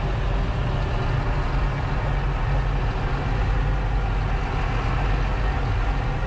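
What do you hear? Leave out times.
Diesel engine of a John Deere 8520T track tractor running steadily with a heavy low drone, its pitch rising and falling a little as it is maneuvered.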